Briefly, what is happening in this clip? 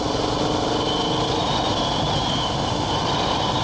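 Quad bike (ATV) engine running as it rides a loose gravel track, with tyres crunching over the stones.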